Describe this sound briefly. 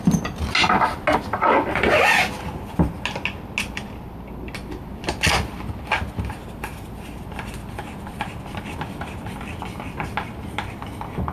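Tools and router parts being handled on a workbench mat: a screwdriver set down and the router's motor body picked up and turned in the hands.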